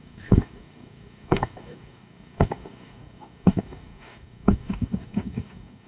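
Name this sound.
laptop clicks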